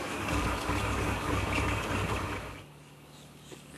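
Tractor-mounted olive tree shaker running: a low engine rumble with a noisy rattle. It cuts off suddenly about three seconds in, leaving only a faint steady hum.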